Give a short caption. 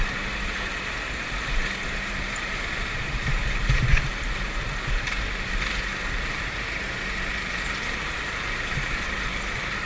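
Small off-road vehicle engine running steadily while riding.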